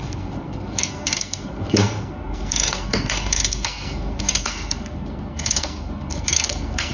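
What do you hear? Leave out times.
Sharp plastic-and-metal clicks and clacks from a Philips PowerCyclone 5 FC9350 vacuum's hose handle and telescopic metal wand being fitted together and handled.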